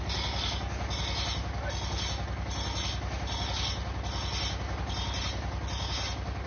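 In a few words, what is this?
hand saw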